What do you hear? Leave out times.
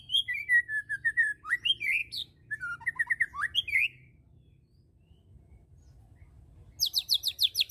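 White-rumped shama (murai batu) singing in three long phrases separated by short pauses: rapid, varied whistles and sweeping notes. The last phrase opens with a fast trill that slowly falls in pitch before breaking into varied notes again.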